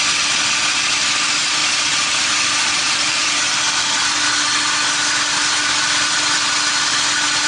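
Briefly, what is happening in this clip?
Ford 302 V8 crate engine running at a steady fast idle with no load during cam break-in, held at about 2,000–2,500 RPM.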